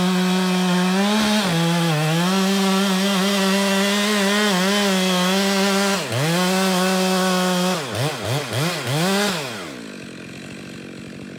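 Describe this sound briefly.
Chainsaw idling.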